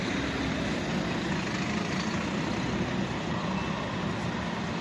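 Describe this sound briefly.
Freight train hauled by an ET22 electric locomotive running through a station, a steady rumble of wheels on the rails.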